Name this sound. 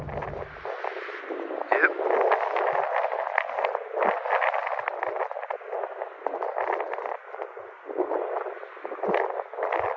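wind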